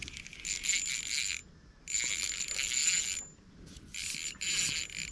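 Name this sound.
fishing reel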